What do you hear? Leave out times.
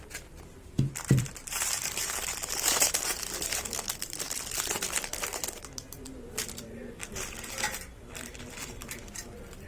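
Two soft knocks.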